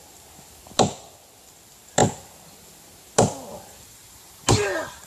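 Hatchet blade chopping into a standing tree trunk: four sharp, evenly paced strikes, a little over a second apart.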